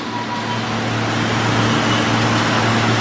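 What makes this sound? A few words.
model train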